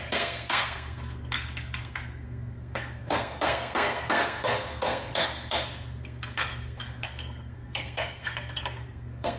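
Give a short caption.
Hammer striking an extension bar to drive the oil pump out of an automatic transmission case.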